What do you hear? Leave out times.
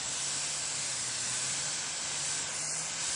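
Fine water mist spraying steadily from a watering nozzle, a continuous hiss.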